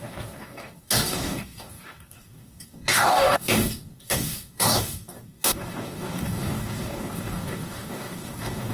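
A spatula scraping and knocking against a large metal wok of chicken feet during stirring: a single knock about half a second in, then a run of short scrapes and clanks a couple of seconds later, ending in a sharp click.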